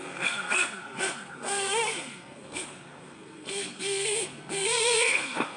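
Nitro RC truck's Picco Boost .28 two-stroke glow engine, fitted with an EFRA 2041 tuned pipe, revving in repeated short bursts with its pitch rising and falling at each throttle blip. It is on its first tanks of fuel, still being run in.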